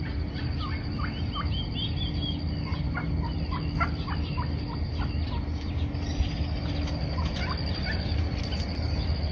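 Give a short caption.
A flock of wild turkeys, hens with young birds, giving many short, high calls, faint and scattered, over a steady low hum and a steady high trill.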